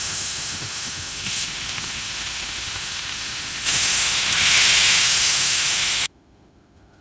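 Food coated in chili paste sizzling on a hot black stone slab, a dense, even hiss that gets louder about halfway through and then cuts off abruptly near the end.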